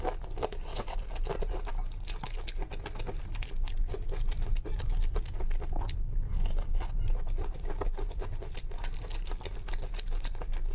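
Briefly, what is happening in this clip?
Close-miked eating: crisp crunching bites into cheese-coated fried chicken and steady chewing, with a few slurps of sticky spicy instant noodles.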